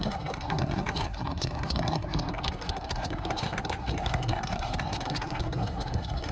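Anchor windlass hauling in the anchor chain: a fast, continuous clatter of chain links over a steady mechanical hum, as the anchor comes up to the bow.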